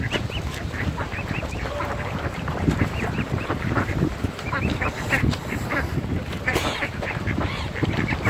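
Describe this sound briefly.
Waterfowl calling: mallard ducks quacking and mute swans calling as they feed on bread.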